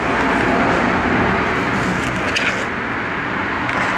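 Steady background din of a restaurant dining room, with a brief sharp click about two and a half seconds in.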